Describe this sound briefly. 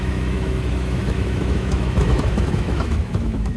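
Can-Am Maverick X3 RC side-by-side's turbocharged three-cylinder engine running steadily under load while its 72-inch poly plow pushes deep snow.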